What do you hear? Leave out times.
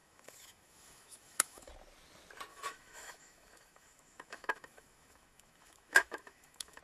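Chopsticks clicking and scraping against an aluminium mess tin (Mestin) while tossing spaghetti with ketchup. The sound is an irregular scatter of sharp taps and short wet scrapes.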